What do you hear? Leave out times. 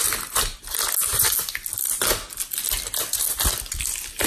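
Hands squishing, squeezing and stretching glossy slime mixed with foam beads and glitter, making a run of irregular sticky clicks, pops and crackles.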